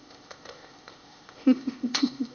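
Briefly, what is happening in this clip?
Plastic carnival bird toy being beaked and bitten by a green-cheeked conure: irregular light plastic clicks and taps.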